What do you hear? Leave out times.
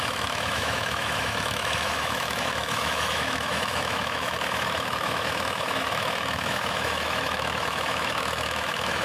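Vintage tractor engine running steadily at an even, low pitch.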